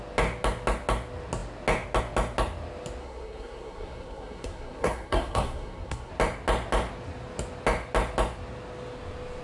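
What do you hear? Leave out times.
A small hammer tapping a steel chasing punch against a silver cane cap, refining its relief motifs. The taps come in quick runs of three to six with short pauses between, over a faint steady hum.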